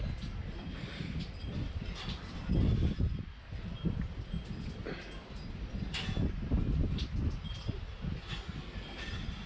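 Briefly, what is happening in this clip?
Porch wind chime tinkling.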